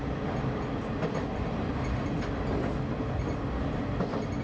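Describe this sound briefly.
KiHa 31 diesel railcar running along the line: a steady diesel engine drone mixed with wheel-on-rail rumble and occasional clicks over rail joints.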